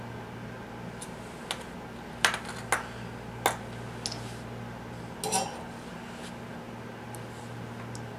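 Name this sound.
soldering tools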